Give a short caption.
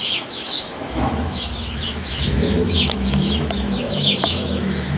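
Small birds chirping in short, repeated bursts.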